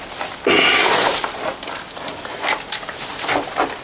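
Footsteps crunching and scuffing on broken rubble and debris underfoot, with one louder, longer scrape about a second in.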